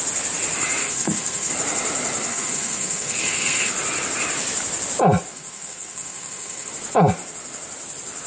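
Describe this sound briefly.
Insects, likely crickets, chirring steadily in a high, even band.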